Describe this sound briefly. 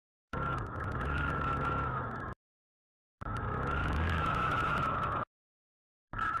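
ATV engine running under way, loud and distorted on the camera's microphone with wind noise and a steady high whine.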